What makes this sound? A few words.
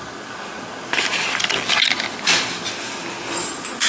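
kitten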